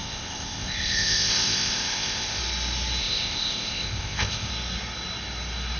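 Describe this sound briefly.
Strasburg Rail Road steam locomotive working slowly under heavy smoke.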